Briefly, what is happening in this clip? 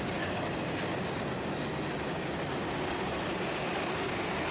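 A train rolling past, a loud steady rumble of cars on the rails, with short high-pitched wheel squeals now and then.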